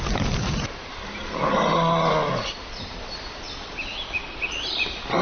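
Pig grunting, then two drawn-out voiced calls, one about one and a half seconds in and a louder one near the end, with faint bird chirps between them.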